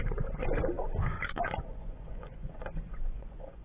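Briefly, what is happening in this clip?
Muffled underwater sound picked up through a submerged camera: water swirling and gurgling around the diver, with scattered sharp clicks and knocks.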